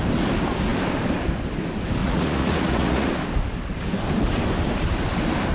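Lake Erie waves washing onto a sandy beach, surging and easing every two to three seconds, with wind rumbling on the microphone.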